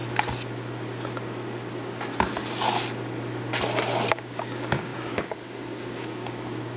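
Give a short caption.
Hands handling a cardboard tablet box and its packaging: scattered rustles, scrapes and light taps over a steady low hum.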